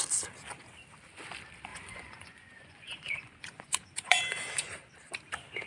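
Close-up eating sounds: two people biting, chewing and sucking on pieces of roasted chicken, with wet mouth clicks and smacks. A short loud noisy burst comes right at the start.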